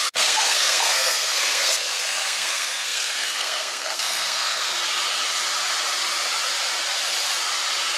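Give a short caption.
Angle grinder with an abrasive disc grinding the steel of a forged spear blade: the motor runs with a steady high hiss of disc on metal.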